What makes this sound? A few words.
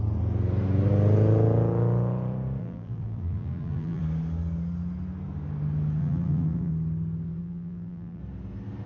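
car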